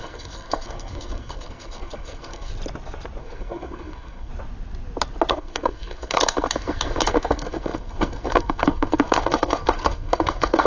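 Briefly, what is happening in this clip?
Thin plastic bottles crinkling, clicking and scraping in the hands and against a KTM Duke 390's fuel filler neck as petrol is poured into the tank.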